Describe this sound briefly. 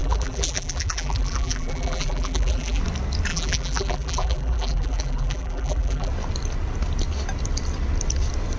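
Large red shrimp being peeled and eaten close to the microphone: the shells crackle and tear under the fingers, with sucking and chewing. A steady low hum runs underneath.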